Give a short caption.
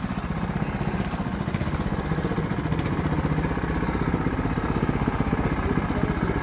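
Stern-mounted motor of a wooden river longboat running steadily under way, a continuous low engine hum.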